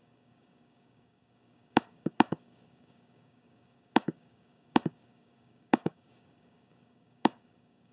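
A laptop trackpad being clicked: about nine short, sharp clicks spread irregularly, several in quick pairs, over faint room tone.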